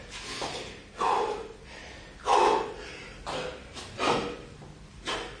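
A man breathing hard during a set of three-pump burpees: sharp, noisy exhalations and gasps about once a second.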